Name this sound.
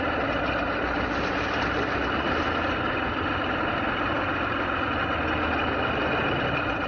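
outboard motor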